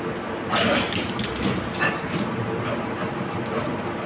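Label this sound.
dog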